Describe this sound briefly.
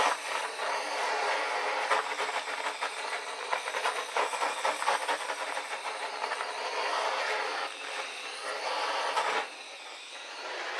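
Handheld gas torch burning with a steady rushing flame, played over a wet acrylic pour.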